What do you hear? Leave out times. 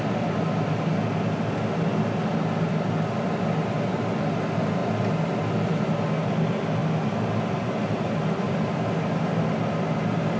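Deutz-Fahr 9340TTV tractor's 340 hp engine running steadily under load while it pushes corn silage with its dozer blade, heard from on board.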